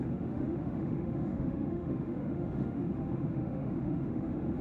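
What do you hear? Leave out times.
Steady in-flight cabin noise of a Boeing 737-800: its CFM56-7B turbofans and the airflow over the fuselage, heard inside the cabin as an even, low-pitched noise that does not change.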